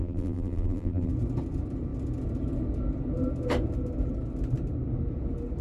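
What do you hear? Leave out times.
Tram in motion: a steady low rumble, with a few sharp clicks at irregular intervals.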